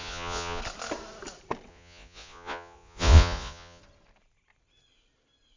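Drone crashing into tree branches: a low rustle with scattered clicks, then about three seconds in a sudden loud crash of breaking and a heavy thud. It fades out and the sound cuts to silence.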